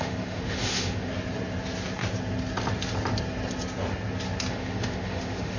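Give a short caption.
Foil-wrapped chocolates crinkling and ticking lightly now and then as they are handled and set down on a tray, over a steady low machine hum.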